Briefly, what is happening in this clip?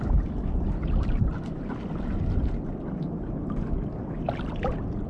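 Small wind-driven waves lapping and gurgling against the shore, with a low wind rumble on the microphone.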